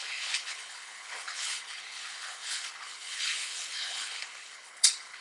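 Scattered rustling and scraping of clothes being handled and rummaged through, with a few soft knocks and one sharp click about four and a half seconds in.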